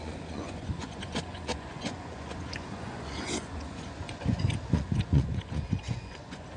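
Spoon and bowl clicks of eating. Then, from about four and a half seconds in, heavy nose breaths blast straight onto a clip-on microphone in a string of low, rumbling gusts, over a steady low hum.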